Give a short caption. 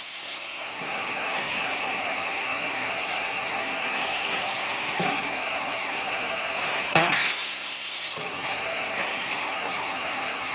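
Automatic 5-gallon water bottle decapping machine running with a steady hum, its air cylinders clicking.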